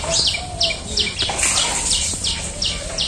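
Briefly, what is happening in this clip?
High, steady chirping.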